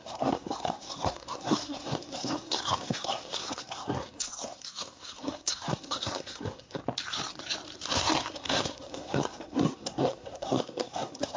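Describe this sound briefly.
Close-miked biting and chewing of packed freezer frost.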